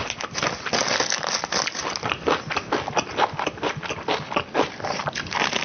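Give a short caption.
Close-miked chewing and crunching of a mouthful of bibimbap mixed with fresh salad greens, with kimchi.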